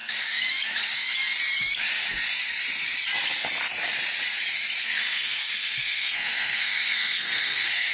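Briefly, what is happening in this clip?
Cockatiel chicks making their rasping, hissing food-begging calls.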